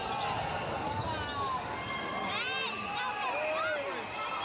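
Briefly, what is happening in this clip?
Basketball being dribbled on a hardwood gym court.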